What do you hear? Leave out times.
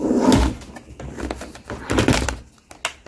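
Plastic pry tools worked around the seam of a ThinkPad T460 laptop's bottom cover: irregular clicks, knocks and snaps of the plastic case and its clips, with scraping and handling in between.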